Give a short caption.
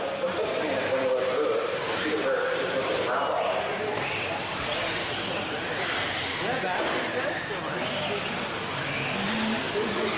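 Radio-controlled race cars running on a dirt track, their motors whining up and down in pitch as they accelerate and slow, mixed with the chatter of voices in the hall.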